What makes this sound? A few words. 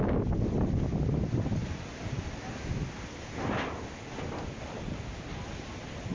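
wind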